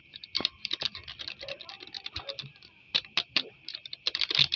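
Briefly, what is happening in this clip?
Irregular plastic clicks, taps and crinkles from hands tearing a medicine sachet and handling a small plastic Yakult bottle.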